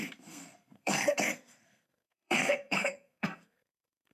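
A person coughing repeatedly: a run of short, harsh coughs in about four quick bouts.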